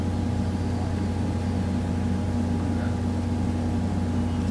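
Steady low electrical hum with faint room noise, unchanging throughout; no distinct sound of the vape draw or exhale stands out over it.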